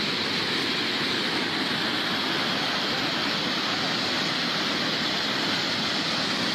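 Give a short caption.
Muddy flash-flood water rushing down a rocky riverbed: a loud, steady rushing noise of torrent water.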